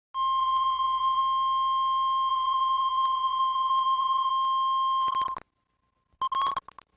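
Videotape line-up tone playing over colour bars: a loud, steady single 1 kHz beep that starts just under half a second in and cuts off abruptly about five seconds later. A brief blip of the tone with clicks follows about a second after.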